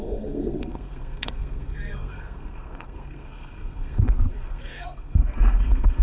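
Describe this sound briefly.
Seawater splashing and gurgling around a camera dipped over the side of a boat, with many sharp knocks and splashes and stretches of muffled underwater rushing.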